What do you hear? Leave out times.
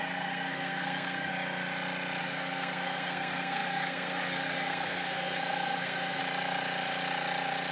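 LEHR propane-fuelled four-stroke outboard motor running steadily under way, its engine note holding a constant pitch with a prominent high whine.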